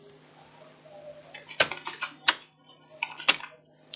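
Computer keyboard keys being typed: about half a dozen sharp, irregularly spaced clicks starting a little under two seconds in, over a faint steady low hum.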